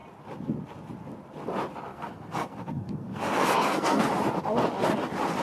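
Wind and handling noise on a handheld phone's microphone, with scattered rustles and clicks. It grows louder about halfway in as the phone is swung around.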